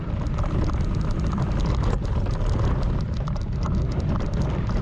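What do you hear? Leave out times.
Mountain bike riding fast over dry dirt singletrack: wind rushing over the microphone, tyres crunching on the dirt, and the bike rattling rapidly over bumps.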